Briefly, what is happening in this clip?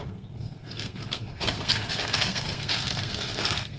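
Plastic bags crinkling and rustling as items are rummaged through and handled.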